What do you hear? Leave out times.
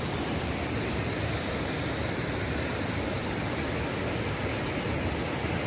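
Steady rush of water over the rock cascades and rapids of Hundru Falls, an even hiss that does not change.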